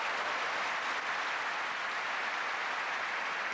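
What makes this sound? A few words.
applause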